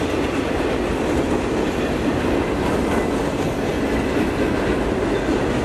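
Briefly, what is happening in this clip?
Freight cars rolling steadily past: a continuous, even rumble and clickety-clack of steel wheels on rail from a long mixed train of boxcars, flatcars and tank cars.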